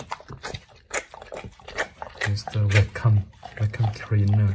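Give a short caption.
A pit bull licking an empty stainless-steel tray clean.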